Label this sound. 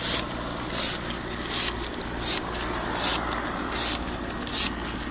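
footsteps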